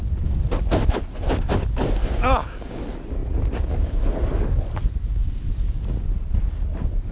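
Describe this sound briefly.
Snowboard riding through powder snow, with heavy wind buffeting the action camera's microphone throughout.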